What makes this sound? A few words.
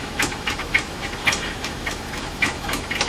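sewing machine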